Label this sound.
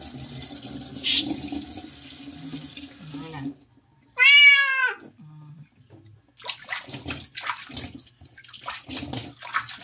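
cat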